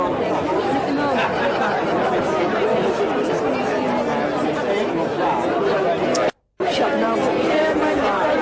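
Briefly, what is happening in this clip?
A steady hubbub of many overlapping conversations among diners seated at tables.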